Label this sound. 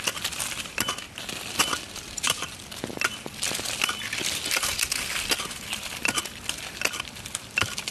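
hand pick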